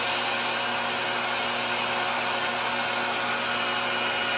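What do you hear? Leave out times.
RevAir reverse-air hair dryer running, its suction fan drawing hair through the wand: a steady rushing with several steady whining tones.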